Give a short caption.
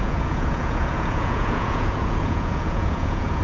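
Road traffic noise: a steady low hum with vehicles passing one after another, each swelling and fading. The loudest pass.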